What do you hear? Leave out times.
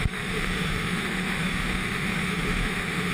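Snowmobile engine running steadily at trail cruising speed, its pitch wavering slightly with the throttle, over a loud steady rushing hiss.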